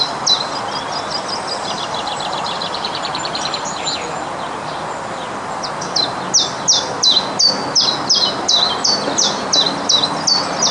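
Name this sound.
bird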